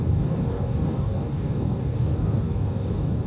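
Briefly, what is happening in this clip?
Cabin noise of an Airbus A320 climbing after takeoff, heard beside the wing.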